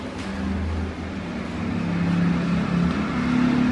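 A low, steady engine-like hum that slowly grows louder, with faint rustling of dry leaves being handled.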